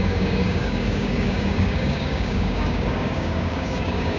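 A steady, low rumbling noise with no clear rhythm or separate strokes.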